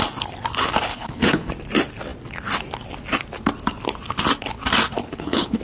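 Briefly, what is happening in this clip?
A person biting and chewing crunchy chocolate snacks: chocolate-coated biscuit sticks and chocolate bars, one crunchy bite after another with chewing in between.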